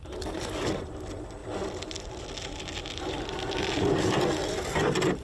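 Axial SCX10 III JT Gladiator RC rock crawler scraping and tipping over on rock, with faint scuffing and clicks. Two louder clatters come in the last two seconds.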